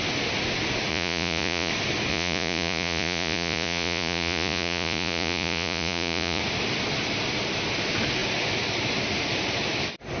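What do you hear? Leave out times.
Steady rush of a waterfall, an even unbroken noise of falling water.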